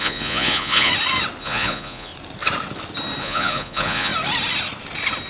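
Electric radio-controlled monster truck driving through snow: a steady high whine from the motor and speed controller, with squealing pitch that rises and falls as the throttle is worked. A short knock near the end.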